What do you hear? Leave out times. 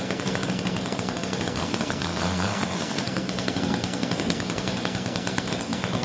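Echo CS-3000 two-stroke top-handle chainsaw, pull-started with the choke pushed back in.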